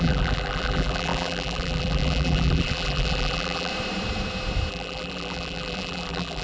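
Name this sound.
drill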